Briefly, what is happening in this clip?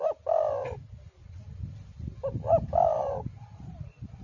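Spotted dove (tekukur) cooing its three-part call.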